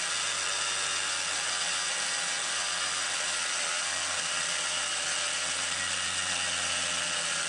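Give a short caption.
Harbor Freight angle grinder with a cutoff wheel cutting through 3/16-inch steel flat bar, running steadily under load: the motor's whine over the grinding hiss of the abrasive wheel on the steel.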